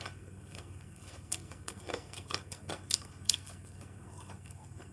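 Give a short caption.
Close-up chewing and biting of fried breaded chicken nuggets with cheese sauce: crunches and wet mouth clicks at irregular moments, over a steady low hum.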